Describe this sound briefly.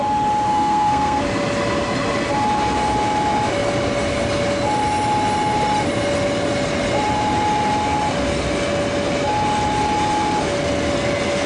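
Railway level-crossing warning alarm sounding a two-tone high-low chime.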